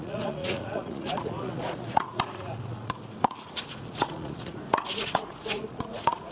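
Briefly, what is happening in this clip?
One-wall handball rally: the ball smacks sharply and irregularly off players' hands and the wall.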